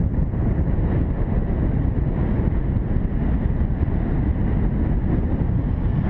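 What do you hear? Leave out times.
Wind buffeting the camera microphone on a moving bicycle, with the rolling noise of the tyres on asphalt underneath.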